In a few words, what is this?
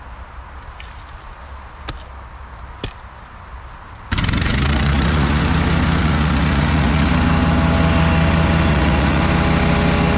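plate compactor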